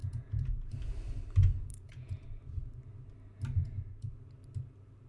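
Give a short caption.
Irregular clicking of computer keyboard keys and a mouse during Blender shortcut-driven 3D modelling, with some dull low thuds among the clicks.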